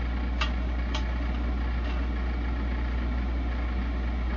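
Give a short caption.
Steady low mechanical hum of a running motor.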